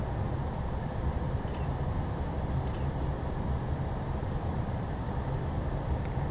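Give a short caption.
Steady low cockpit noise of an Airbus A320 on approach: airflow over the nose and the engines running, even throughout, with a few faint clicks.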